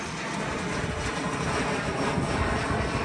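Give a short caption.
Twin rear-mounted Rolls-Royce AE 3007 turbofans of an ERJ-145 regional jet at climb power just after takeoff. The jet noise grows steadily louder as the plane climbs out overhead, with a faint high whine that dips slightly in pitch.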